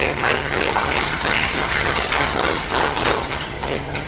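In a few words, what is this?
footsteps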